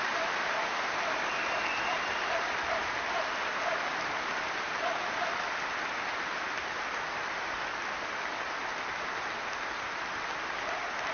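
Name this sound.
audience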